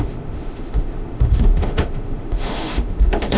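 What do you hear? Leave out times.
Handling noise on a tabletop: scattered clicks and knocks as a plastic card slab and a cardboard card box are moved and opened.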